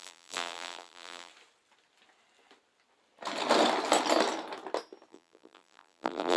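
A heap of Beyblade tops with metal wheels and plastic parts clattering and scraping against one another and the table as hands push and spread the pile, in several bursts of rattling with scattered clicks between.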